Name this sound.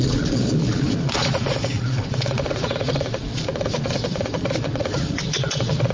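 clicks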